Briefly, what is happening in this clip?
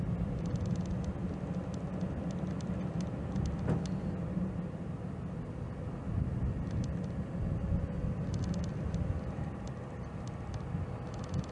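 Ford F550 Super Duty's 7.3-litre V8 turbo diesel running steadily, with a faint whine that drifts slowly up and down in pitch.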